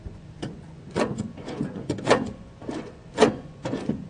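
Metal clanks and knocks from a riding mower's deck blade-engagement linkage and belt idler pulley being worked by hand, about eight sharp strikes spread unevenly over a steady low hum.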